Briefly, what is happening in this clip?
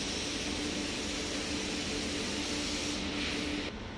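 WAP-7 electric locomotive rolling slowly to a stop at the head of an express train, its wheels rumbling on the rails over a steady hum.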